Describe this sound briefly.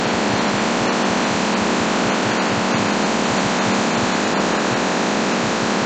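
Laminar flow hood's blower running steadily: an even rushing hiss with a low hum, and faint small ticks now and then.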